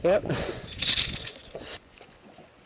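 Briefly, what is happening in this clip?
A hooked fish thrashing and splashing at the water's surface beside the boat.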